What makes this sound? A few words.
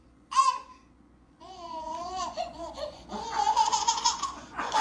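baby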